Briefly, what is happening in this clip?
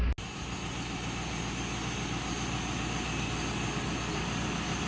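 Self-loading concrete mixer's diesel engine running steadily, slowly growing louder within each stretch, with abrupt jumps in the sound where clips are cut together.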